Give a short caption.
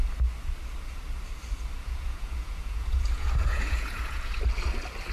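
Double-bladed kayak paddle strokes dipping and splashing in calm river water, the splashing coming and going irregularly over a steady low rumble on the camera microphone.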